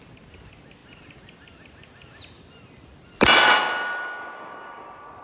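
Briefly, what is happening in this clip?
STI 2011 DVC Open compensated pistol firing 9mm major at steel targets.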